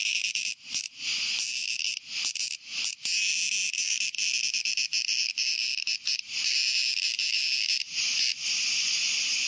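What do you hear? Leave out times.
Kuroiwa's cicada (Meimuna kuroiwae) singing.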